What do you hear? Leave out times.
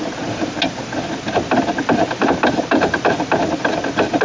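Screwdriver turning a screw into the plastic radio dash-kit mount: a run of irregular small clicks and scraping ticks of metal on plastic, with a few sharper clicks.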